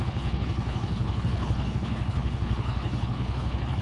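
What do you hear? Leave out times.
Vehicle engine running steadily, a low drone that holds an even level throughout, with a few faint clicks and rattles.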